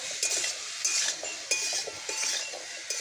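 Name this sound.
spatula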